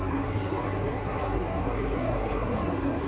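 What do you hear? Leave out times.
Delhi Metro train running, a steady low rumble with no breaks.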